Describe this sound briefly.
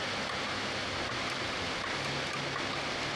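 A hand tool working a fine-thread bolt on the cradle mount of a WW2 37mm tank gun, giving about eight short, sharp metallic clicks at uneven intervals over a steady background hiss.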